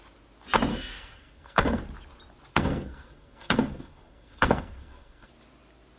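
A silicone heart mould filled with mango mousse is rapped down on the worktop five times, about once a second, each a dull thud: knocking it flat to level the mousse and drive out air bubbles.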